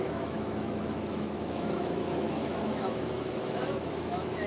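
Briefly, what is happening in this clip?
Motorboat engine running steadily under way, its pitch drifting slightly, over the rush of the boat's churning wake.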